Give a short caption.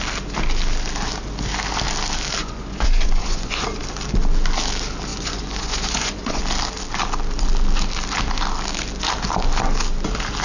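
Sticky, wet bread dough being folded and pressed by a gloved hand in a glass bowl, making irregular short tearing and crackling noises as the dough stretches and comes together.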